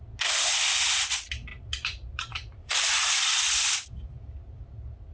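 Two sudden spray bursts, each a steady hiss lasting about a second, one about half a second in and the other near the middle. A few light clicks fall between them.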